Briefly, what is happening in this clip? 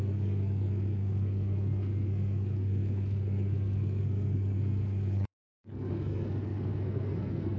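In-cabin drone of an ATR 72-500's turboprop engine and six-blade propeller, heard from a window seat beside it in flight: a loud, steady hum with a strong low tone.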